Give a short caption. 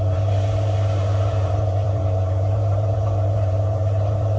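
Steady low electric hum from a Beko front-loading washing machine as its empty drum turns slowly.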